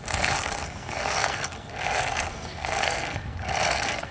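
Hand-operated chain hoist on a tripod being worked in steady pulls, its chain rattling and clicking through the block about once a second as a heavy gravestone hangs from it.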